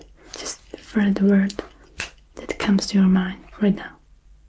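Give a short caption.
A woman's soft-spoken voice in three short, quiet phrases.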